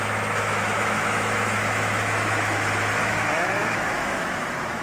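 Sonalika DI 60 tractor's diesel engine running loud and steady, hitched back to back with a second tractor for a tug-of-war pull. The drone eases off about four seconds in.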